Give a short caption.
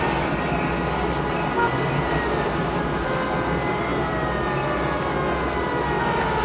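Emergency-vehicle sirens wailing over the noise of a large crowd in the street below.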